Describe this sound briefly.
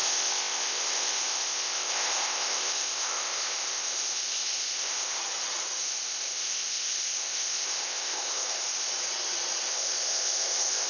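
Aerogommage (low-pressure air-abrasive blasting) nozzle giving a steady, high-pitched hiss as its jet strips the finish from a wooden chair back.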